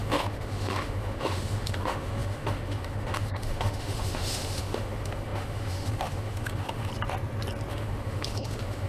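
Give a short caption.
Close-up mouth sounds of a person eating: chewing with scattered crisp crunches and bites.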